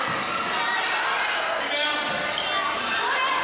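Basketball game in a gymnasium: a ball being dribbled on the hardwood floor amid overlapping voices of players and spectators calling out, echoing in the large hall.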